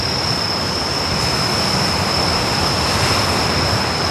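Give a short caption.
Sea waves washing on the shore in a steady hiss that swells and eases slowly.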